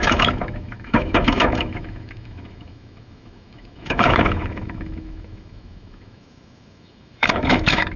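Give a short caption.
In-shell peanuts rattling and knocking against the wire mesh of a peanut feeder as a blue jay pecks at them and tugs them loose. The sound comes in irregular bursts of sharp clatters.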